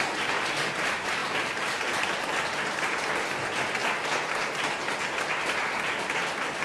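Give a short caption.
Audience applauding, starting suddenly.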